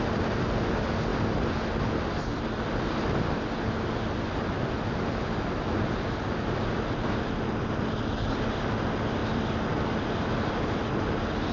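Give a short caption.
Steady rush of air over the microphone of a camera mounted on a Bixler 2 RC foam plane in flight, with a faint steady hum from its electric motor and propeller underneath.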